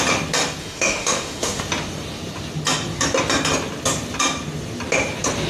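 A spoon scraping and knocking against the metal bottom and sides of a pressure cooker while a thick onion-tomato masala is stirred, in irregular strokes, over a faint sizzle of frying.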